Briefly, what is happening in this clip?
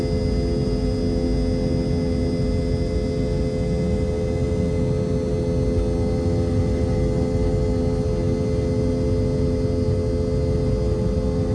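Rolls-Royce BR715 turbofan of a Boeing 717 at takeoff thrust during the takeoff run and climb-out, heard inside the cabin right beside the rear-mounted engine. It is a steady, loud drone: a deep rumble under several steady tones, one of them a high whine.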